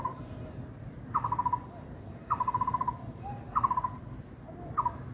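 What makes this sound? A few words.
bird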